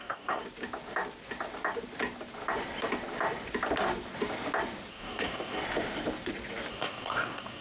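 Threading die cutting a thread on a 12 mm bar in a Warco WM180 lathe, the chuck turned by hand: a run of irregular metallic clicks and ticks, about two or three a second, one louder about halfway through.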